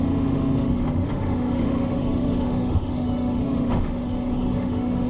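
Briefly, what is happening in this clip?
Doosan excavator's diesel engine running steadily under work, heard from inside the cab.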